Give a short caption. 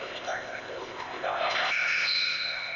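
Basketball game sounds.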